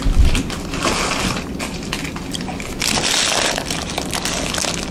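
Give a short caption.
Close-miked chewing of a miso katsu sandwich (breaded, fried pork cutlet in a bun).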